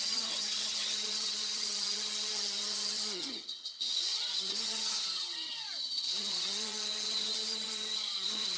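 Small 85cc two-stroke dirt bike engine held at high revs as it churns through deep muddy water, with the revs falling off sharply about three and a half seconds in, picking back up, dipping again about six seconds in and then steadying.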